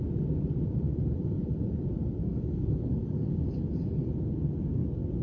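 Steady low rumble of an Airbus A320-200 in flight, engine and airflow noise heard inside the passenger cabin.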